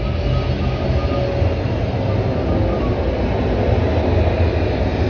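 Spotted dove cooing, a 'kuk 4' bird, in faint short low notes under a steady low rumble that is the loudest sound.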